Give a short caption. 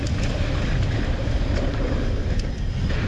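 Mountain bike descending a rough dirt trail at speed: a steady heavy rumble of wind buffeting the microphone and tyres running over dirt and rock, with scattered clicks and rattles from the bike.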